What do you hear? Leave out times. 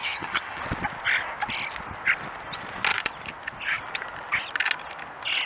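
A flock of European starlings feeding together, giving many short, harsh calls and chatters one after another.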